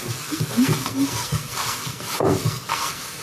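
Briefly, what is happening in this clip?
Yeast dough being kneaded by hand in a plastic bowl.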